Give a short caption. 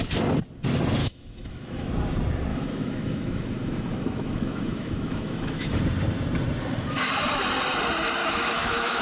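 Pneumatic die grinder running steadily as it grinds a groove along a crack in a polypropylene bumper cover.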